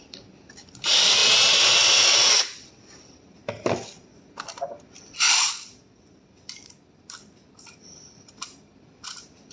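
Cordless drill with a Phillips bit running once for about a second and a half, spinning the bit in the primer pocket of a 5.56 brass case to cut away the primer crimp. Afterwards come scattered light clicks and short rattles of brass cases and a hand priming tool being handled.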